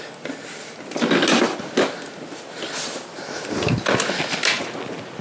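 Scattered clunks, knocks and scraping of a GoGo Elite mobility scooter's frame and transaxle being handled as the scooter is tipped onto its side and the transaxle is wiggled to line up its connector. There are a few sharp knocks about two seconds in and again around four seconds.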